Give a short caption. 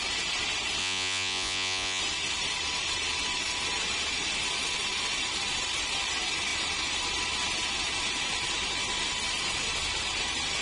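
Band sawmill blade cutting lengthwise through a teak log: a steady, loud sawing hiss over the running machine.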